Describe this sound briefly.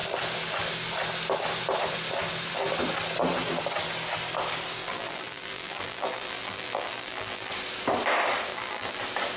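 Chef's knife chopping fresh parsley on a plastic cutting board.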